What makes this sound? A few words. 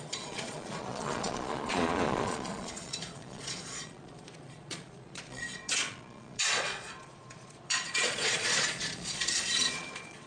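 coal shovel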